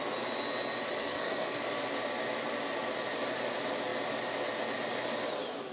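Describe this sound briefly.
Toshiba VC-CF30R cyclone canister vacuum running steadily on its low setting with a whining motor.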